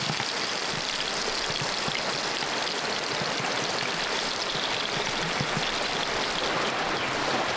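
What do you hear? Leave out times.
Slabs of tofu frying in hot oil in a nonstick pan: a steady sizzle.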